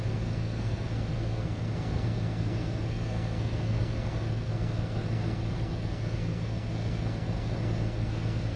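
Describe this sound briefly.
Cessna 172's piston engine and propeller running steadily on final approach, heard from inside the cockpit.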